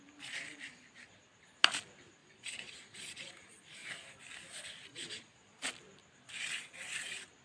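Paintbrush dragged across paper in several scratchy strokes, each lasting about a second, with a few sharp taps in between.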